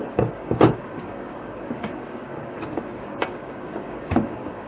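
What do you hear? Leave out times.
Sharp knocks and cracks of a hand tool being worked in behind wood paneling to pry it off the wall.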